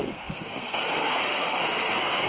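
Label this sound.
waterfall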